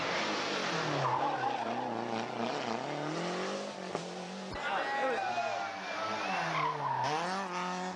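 Rally car engines revving hard as cars pass, the pitch climbing and dropping again and again as the drivers change gear and lift off.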